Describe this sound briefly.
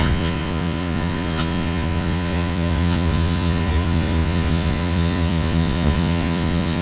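King Air A100 cockpit during engine start: a steady electrical hum with a few switch clicks.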